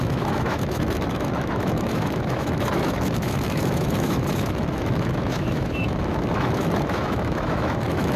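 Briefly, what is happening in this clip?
TVS Apache RTR 160 4V motorcycle's single-cylinder engine running at highway speed, mixed with steady wind rush on the microphone.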